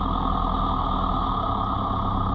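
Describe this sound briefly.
Off-road 4x4 vehicle engine running steadily at a low, even speed.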